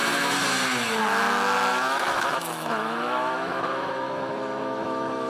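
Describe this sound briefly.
Race cars' engines revving hard as they launch and accelerate in a drag race, the pitch climbing in each gear and dropping back at each gear change, several times over.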